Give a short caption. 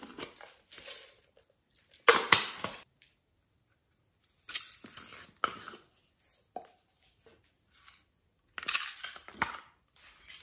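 Hard plastic novelty bottles being handled and their caps worked open: irregular plastic clicks, crackles and scrapes in bursts with short pauses.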